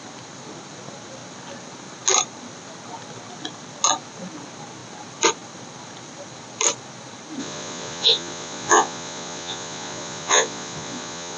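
Seven sharp single clicks or taps, a second or two apart and not quite evenly spaced, over a faint hiss.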